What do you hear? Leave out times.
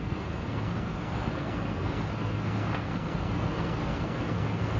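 Steady cabin noise inside a Boeing 777-200ER taxiing, heard from a window seat over the wing: the Rolls-Royce Trent engines at low taxi power with a low hum and a constant hiss.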